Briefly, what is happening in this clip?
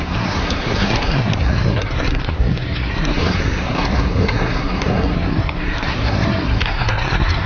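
Wind buffeting the microphone over the rumble of a mountain bike riding fast down a downhill trail, with many short knocks and rattles from the bike over the ground.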